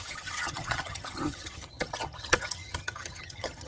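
Stiff brush scrubbing the inside of plastic flower buckets, with irregular scraping and several sharp knocks of the buckets being handled. The sharpest knock comes about two seconds in.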